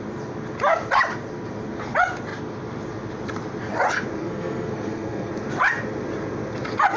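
Dogs barking excitedly while playing at a swung broom: about six sharp barks, some in quick pairs, each dropping in pitch.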